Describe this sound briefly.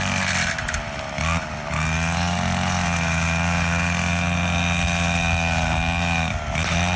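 Petrol brush cutter engine running at cutting speed, its pitch wavering up and down as the head bites into thick weeds.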